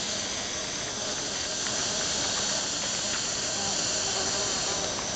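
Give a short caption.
Steady chorus of forest insects, a continuous high-pitched drone.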